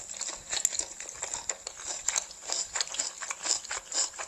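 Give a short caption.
Close-miked eating of instant noodles: wet slurping of strands into the mouth and open-mouthed chewing, a rapid, irregular run of sticky mouth clicks and smacks.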